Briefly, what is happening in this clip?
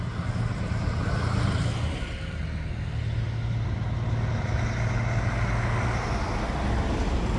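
Heavy trucks driving past on a town street.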